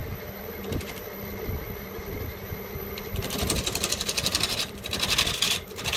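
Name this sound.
woodworking tool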